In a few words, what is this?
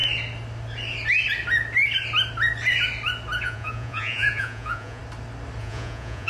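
cockatiel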